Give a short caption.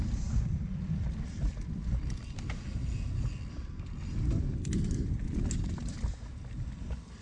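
A Norco mountain bike ridden fast on dirt singletrack: a steady rumble of wind buffeting the microphone and tyres over the ground, with scattered clicks and rattles from the bike's drivetrain and frame over the bumps.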